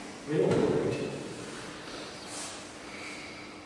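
A brief, low vocal sound from a person about half a second in, fading within a second, over a faint steady hum.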